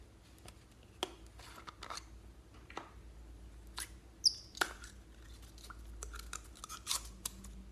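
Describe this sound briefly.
Hands handling plastic tubs of store-bought slime, opening one, and working sticky slime: scattered clicks, crackles and sticky pops.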